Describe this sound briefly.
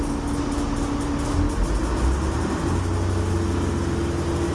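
Class 158 diesel multiple unit's underfloor diesel engines running as it pulls away from the platform.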